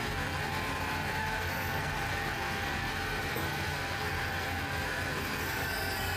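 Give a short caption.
Machine-shop lathes running: a steady mechanical hum with held whining tones. A few sharp metal clanks break in.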